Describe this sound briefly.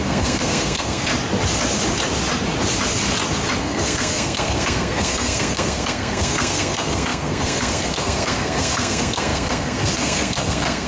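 Cornetto cone filling machine running.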